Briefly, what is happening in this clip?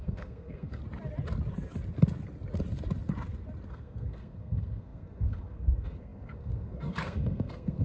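Horses cantering on a sand arena, a continual run of dull hoofbeat thuds.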